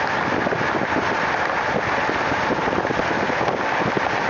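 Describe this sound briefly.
Steady road noise from a moving vehicle: a dense, even crackling hiss of tyres and wind with no engine note standing out.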